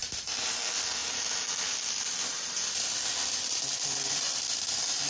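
Electric arc welding: a steady crackling sizzle from the welding arc, starting a moment in after a couple of sharp clicks.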